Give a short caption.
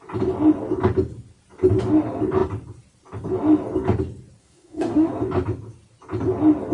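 Samsung washing machine working its wash load back and forth.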